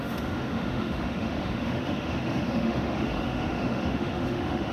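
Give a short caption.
8 kW air heater running steadily: an even rushing of burner and blower with a faint steady whine from the fan.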